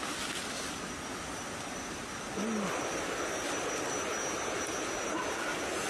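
Two short, low animal calls about four seconds apart, each rising then falling in pitch, over a steady outdoor hiss.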